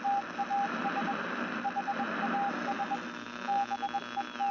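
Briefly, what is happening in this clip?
Morse code sent as a steady beeping tone, keyed in a running pattern of dots and dashes, over a bed of radio-like hiss and static.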